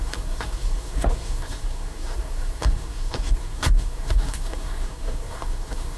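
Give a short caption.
Trading cards being flipped through one at a time in the hand: faint scattered clicks and snaps of card against card.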